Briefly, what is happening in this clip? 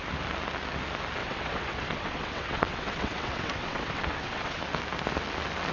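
Steady hiss and crackle of an old film soundtrack, with a few scattered clicks and pops.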